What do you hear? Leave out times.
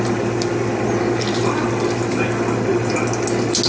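Grated ginger squeezed by hand, its juice dripping into a steel bowl of marinating chicken, making a few faint drips and squelches over a steady low hum.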